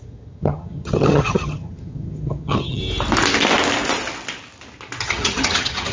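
Parts of a drum seeder being handled for assembly: a series of clinks, knocks and scrapes from the metal rod and the plastic wheels and drums. The longest and loudest scrape comes about three and a half seconds in, with a high ring over it.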